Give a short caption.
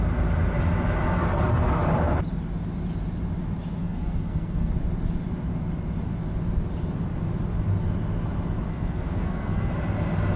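Trains running through a railway station.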